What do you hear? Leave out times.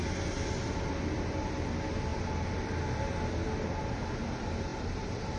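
Indian Railways passenger train of LHB coaches rolling slowly past: a steady rumble of wheels on the track.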